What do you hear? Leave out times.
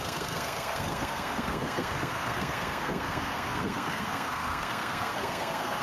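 Chevrolet Colorado's Vortec 2800 2.8-litre inline-four idling steadily, heard over the open engine bay.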